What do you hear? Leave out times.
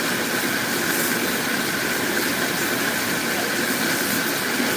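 A pot of soupy broth at a rolling boil on the stove, with a steady hum.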